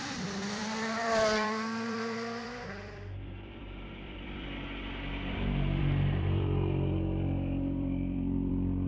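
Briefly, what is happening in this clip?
Toyota GR Yaris Rally1 car's turbocharged 1.6-litre four-cylinder engine driven flat out on gravel: the revs climb hard and drop at each quick upshift, over and over.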